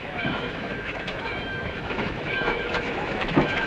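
Railway station sounds of a train standing at the platform: a steady noisy background with a few faint held tones and scattered short clanks and knocks.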